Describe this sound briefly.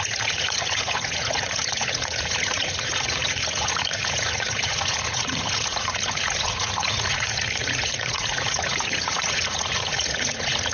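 Steady hiss of trickling water, unbroken throughout.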